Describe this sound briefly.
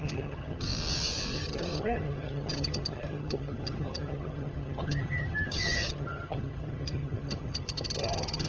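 Wind rumbling on the microphone, with repeated short bursts of high whirring from a fishing reel being cranked as an angler pumps the rod against a hooked fish.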